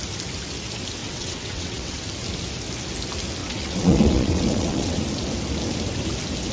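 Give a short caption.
Steady rain falling.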